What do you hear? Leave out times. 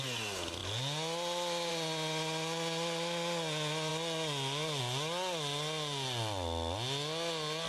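Chainsaw cutting through a large felled pine log, the engine held at high revs throughout. Its pitch sags and recovers as the chain loads up in the wood.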